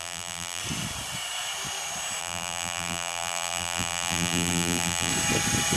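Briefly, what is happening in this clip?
Electric motor and propeller of a Multiplex FunCub RC plane whining steadily as it taxis across snow, growing louder as it nears.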